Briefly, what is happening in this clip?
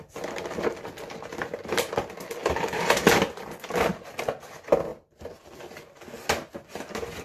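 Stiff clear plastic blister tray of an action figure package crackling and crinkling as it is worked out of its cardboard window box and handled.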